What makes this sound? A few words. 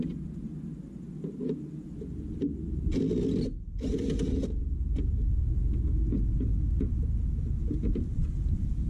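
cordless drill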